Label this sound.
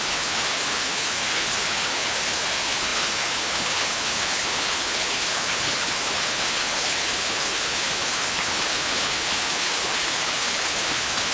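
static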